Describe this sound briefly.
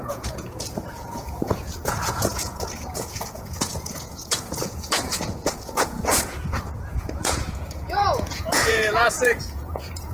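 Sharp knocks now and then.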